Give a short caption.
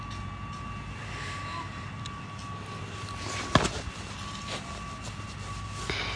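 A football slapping into a gloved hand as it is caught one-handed.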